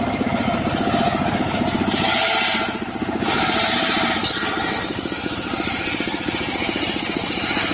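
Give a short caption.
Homemade engine-driven circular sawmill running, its large blade ripping a plank of old mahogany: a steady engine drone under a high cutting whine.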